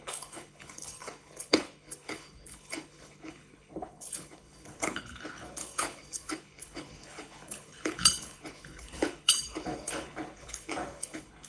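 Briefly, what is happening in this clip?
Close-up chewing and crunching of fried garlic pieces, with irregular crunches and mouth noises as pieces go in one after another.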